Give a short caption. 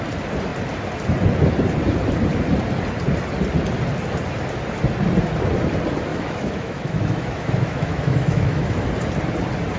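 Heavy rain pouring steadily onto the street, with low rumbles of rolling thunder that swell and fade several times.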